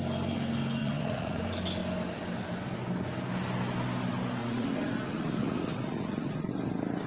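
An engine idling steadily, its pitch shifting slightly a few times.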